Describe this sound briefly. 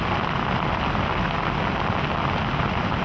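Steady rain falling on large Alocasia leaves and the surrounding foliage: an even, dense hiss made of many small drop hits.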